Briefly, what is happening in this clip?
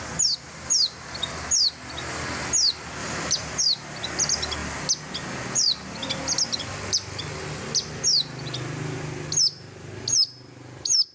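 Long-tailed shrike (cendet) calling.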